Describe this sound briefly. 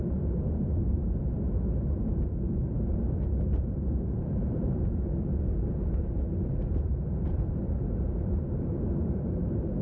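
Steady low rushing noise of a moving bicycle ride on a road: wind on the microphone and tyre rumble, with a few faint ticks.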